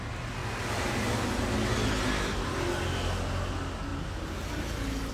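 A motor vehicle passing on a road, its noise swelling about half a second in and fading away over the next few seconds, over a steady low rumble of traffic.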